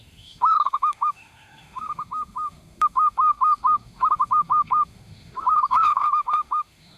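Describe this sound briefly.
Several zebra doves (perkutut) cooing back and forth.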